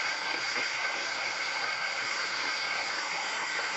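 Heat gun running steadily, its blower giving a faint even hiss with a thin steady whine, drying a coat of Mod Podge.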